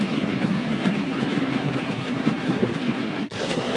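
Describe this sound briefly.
OO-gauge model freight train running on the layout.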